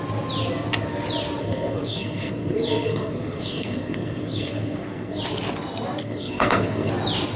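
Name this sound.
bird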